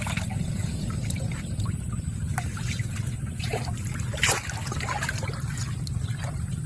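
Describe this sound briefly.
Shallow water trickling and splashing.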